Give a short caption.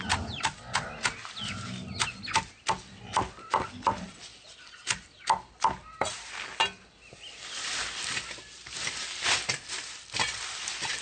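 Machete chopping a pile of leafy green vines on a concrete slab.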